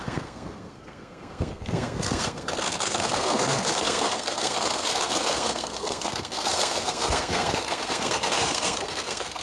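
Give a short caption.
Parchment paper crinkling and rustling as a freshly baked loaf is lifted out of a hot Dutch oven.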